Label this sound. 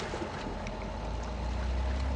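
ferry engine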